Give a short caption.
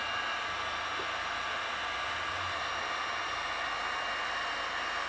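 Corded heat gun running steadily on a high setting: a constant blowing hiss from its fan with a faint steady whine, as it heats a vinyl decal to soften the adhesive.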